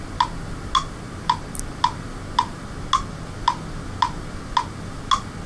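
Metronome ticking at a steady moderate tempo, just under two ticks a second, with every fourth tick brighter, marking the downbeat of each bar.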